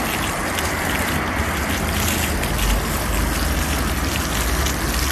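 Small ground-level fountain jets spouting and splashing onto wet paving, a steady rush of water, with a low steady rumble underneath.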